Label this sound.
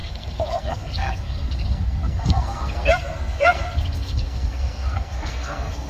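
goose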